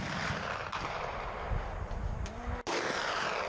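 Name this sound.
rifle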